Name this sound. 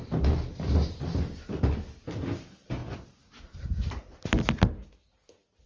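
footsteps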